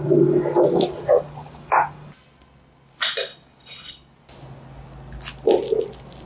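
Metal cake server pressing and sliding through soft tiramisu, with soft squishing and scraping; about two and a half seconds in, a single sharp clink with a short ring as it meets the ceramic plate. In the second half, a few light clicks and soft squelches as a fork presses into the cake on the plate.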